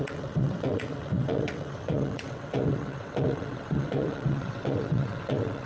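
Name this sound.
tipper truck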